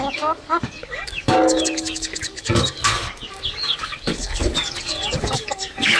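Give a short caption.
Flock of hens clucking as they are fed grain.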